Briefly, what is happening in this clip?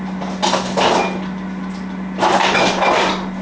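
Refrigerator door opened and shut.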